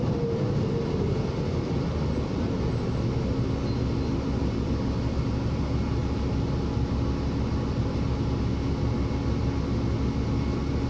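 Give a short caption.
Cabin sound of a 2003 New Flyer D40LF transit bus under way, with its Cummins ISL diesel and Voith D864.3E automatic transmission.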